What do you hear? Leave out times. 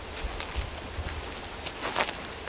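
Footsteps and rustling of brush as people walk a grassy scrub trail.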